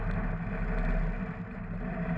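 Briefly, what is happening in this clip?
Steady background noise and a low hum in the stationary electric tram's wooden cab.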